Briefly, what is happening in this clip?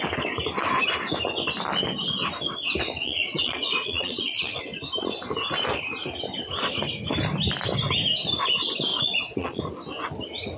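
Spring birdsong, with several small birds chirping and singing continuously, over soft, irregular footsteps on a path.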